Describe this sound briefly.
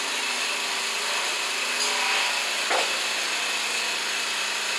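London Overground Class 378 electric train approaching on curved track.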